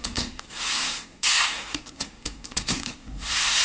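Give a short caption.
Plastic Lego Technic parts clicking and knocking sharply as they are handled and fitted, a quick irregular series of snaps.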